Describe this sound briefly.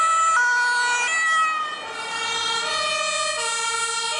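German fire engines on an emergency run, sounding two-tone sirens. Several horns overlap out of step.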